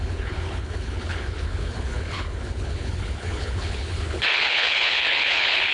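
Coal hopper cars rolling past, a steady low rumble with a few faint wheel clicks. About four and a half seconds in, a radio scanner breaks in with a loud hiss of static that cuts off abruptly about two seconds later.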